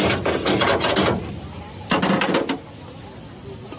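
A run of rapid, irregular knocks and clatter, then a second, shorter run about two seconds in.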